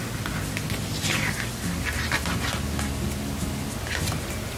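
Paper rustling and soft handling noises as sticker book pages are leafed through, with scattered faint ticks over a faint steady low hum. A single sharp click, the loudest sound, comes right at the start.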